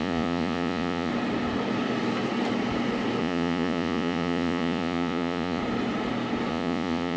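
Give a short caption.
ANAC ANH-6950 mini electric fan heater running: the steady whoosh of its fan with a low steady hum.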